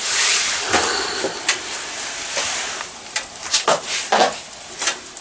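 Wood fire in a wood-fired oven crackling with scattered sharp clicks, a brief hiss at the start, and a couple of louder dull knocks about three and a half seconds in.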